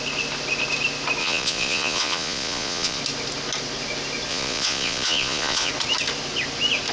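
Irregular sharp clicks and ticks of a screwdriver working a terminal lug screw in a metal breaker panel, over a steady low hum.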